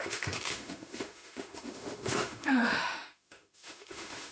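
Cardboard parcel box being torn open by hand: several sharp rips, the loudest about two and a half seconds in, with rustling and scraping between them.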